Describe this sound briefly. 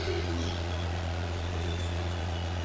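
Steady low mechanical hum, like a machine or fan running, with a few faint clicks of small parts being handled.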